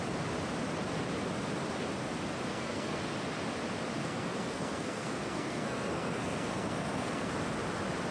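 Ocean surf breaking and washing up a sandy beach: a steady, even rush of water.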